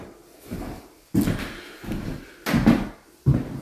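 Four soft thumps about a second apart, each dying away quickly in a bare, echoing room.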